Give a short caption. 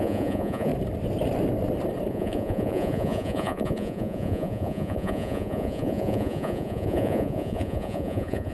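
Wind buffeting the microphone, with the headsail's cloth flapping and rustling and giving occasional short sharp snaps as it is hauled down out of its furler foil.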